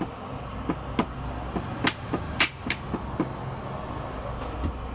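Sharp metal taps as a long tool is knocked down onto the oil seal in a Bajaj engine's aluminium side cover to seat it: several taps through the first three and a half seconds, over a steady low hum.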